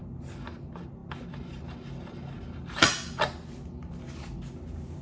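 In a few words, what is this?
bike stand mount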